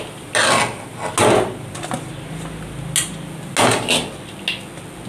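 A metal spoon scraping and knocking against a steel kadai as fried onions are scooped out into another dish: about five short clinks and scrapes, spaced irregularly.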